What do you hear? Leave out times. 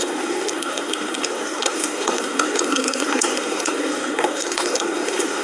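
Masking tape and decal transfer film being peeled off and handled on an outboard motor hood, making intermittent crinkles and crackles.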